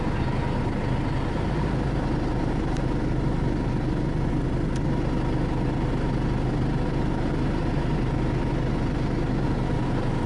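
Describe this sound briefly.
An engine running steadily at idle, a constant hum, with a few faint clicks.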